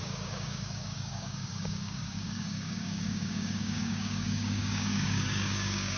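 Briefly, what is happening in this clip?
An engine running steadily.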